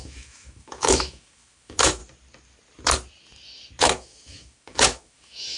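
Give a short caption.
Gold glitter slime squished and pressed by fingers, making clicks and pops.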